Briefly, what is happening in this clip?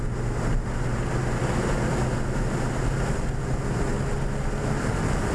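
Cabin sound of a 2014 Ford Fiesta ST at track speed: its turbocharged 1.6-litre four-cylinder engine makes a steady drone under loud, even wind and road noise.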